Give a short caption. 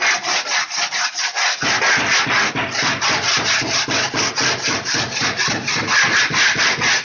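Hand sanding of a car's front fender.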